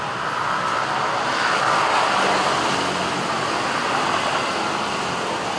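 Steady road traffic noise: a continuous rush of passing vehicles, swelling a little about one and a half seconds in.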